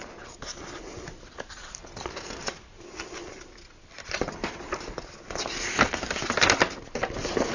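Printed paper airplane template sheets rustling and sliding against each other as they are handled. The crinkling and rustling grow louder and busier in the second half.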